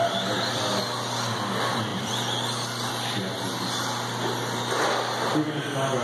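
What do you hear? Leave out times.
Radio-controlled cars racing on a dirt track: motors whining and tyres scrabbling over a steady low hum.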